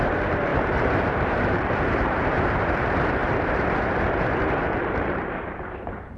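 Audience of members of Congress applauding: a sustained round of clapping that fades away near the end.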